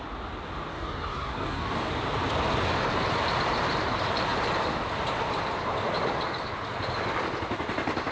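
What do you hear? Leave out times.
A low, steady rumble.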